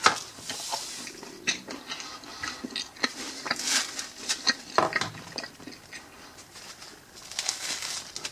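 Crusty baguette crust crackling and crunching as it is squeezed and torn apart by hand, in several bursts of small crackles and crumbly rustles.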